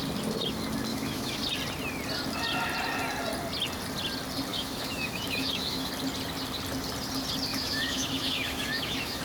face à l’église à proximité du lavoir.
Les coqs du hameau en appellent au réveil de tous
facing the church near the laundry.
The roosters of the hamlet call for the awakening of all
22 April 2019, 08:29